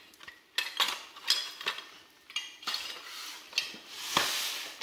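Small hard plastic pieces clicking and clattering in a cardboard box as a child rummages through a box of math manipulatives, in a run of light knocks about once or twice a second, with a soft rustle near the end.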